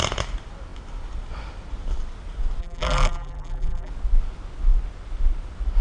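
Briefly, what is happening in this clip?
Three short, sharp paintball marker shots.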